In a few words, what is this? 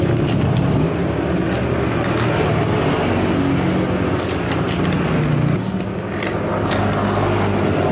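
traffic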